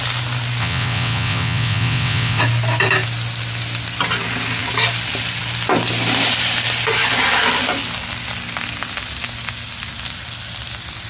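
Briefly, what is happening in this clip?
Jumbo shrimp sizzling on a hot steel flattop griddle.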